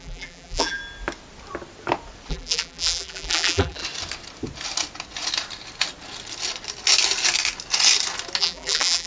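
Coins clinking and rattling inside a metal travel mug as it is handled and set down, a few sharp clinks ringing briefly. Near the end comes a longer, denser stretch of rattling and scraping, the loudest part.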